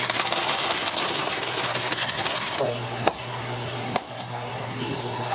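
Electric ice shaver running, its motor humming steadily as it grinds ice into fine flakes. A little after halfway the sound drops slightly, and two sharp clicks follow about a second apart.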